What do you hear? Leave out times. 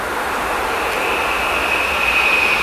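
PKP Intercity Stadler FLIRT electric multiple unit running slowly into the station: a steady rumble of wheels on rail with a faint high whine.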